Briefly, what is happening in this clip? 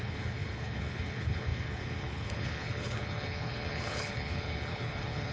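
Lennox gas furnace running under a combustion test.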